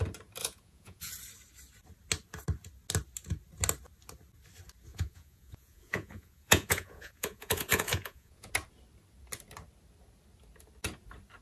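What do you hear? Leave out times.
Plastic Lego bricks clicking and clattering as they are handled and pressed together by hand.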